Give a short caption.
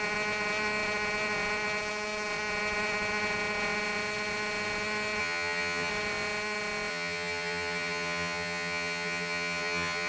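Buzzy electrical static: a loud, steady buzz of many stacked tones over a hiss, starting abruptly and holding unchanged.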